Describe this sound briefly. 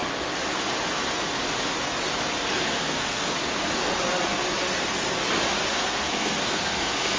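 Steady rushing and rattling of a running snack packing line: a Z-type bucket conveyor carrying loose chips up to a multihead weigher.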